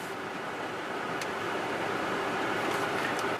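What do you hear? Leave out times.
Steady mechanical hum and rush of a running vehicle.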